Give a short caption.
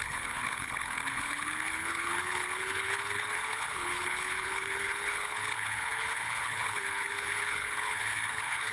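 Onboard sound of a motorcycle at track speed: its engine note climbs under acceleration, falls away while slowing for a bend.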